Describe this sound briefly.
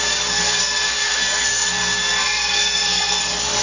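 Table saw running steadily.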